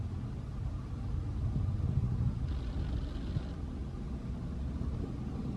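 Low, steady rumble of background noise, with a faint, hoarse begging call from a fledgling Oriental magpie-robin about three seconds in, lasting about a second.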